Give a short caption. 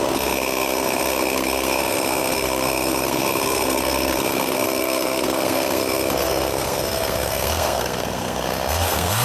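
Gas chainsaw cutting into a large pine trunk. The engine pitch rises and falls repeatedly as it revs and bogs under load, in two spells of cutting with a steadier running stretch between them.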